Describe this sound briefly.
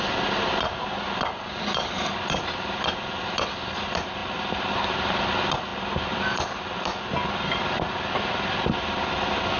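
A curved chopping blade striking a wooden blank set on a stump, hewing its corners off.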